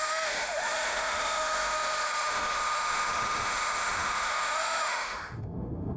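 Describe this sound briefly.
STIHL MSA 220 C-B battery chainsaw running and cutting through a wooden pole, its electric motor giving a steady whine that dips in pitch for a moment as the chain bites.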